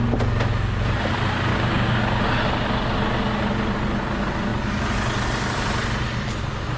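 Heavy truck's diesel engine running steadily under way, with road noise.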